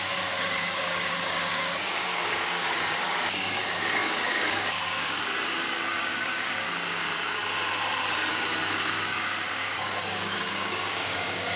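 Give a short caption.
Handheld electric channel-letter polisher running, its wheel rubbing and grinding along the edges of a stainless steel sign letter.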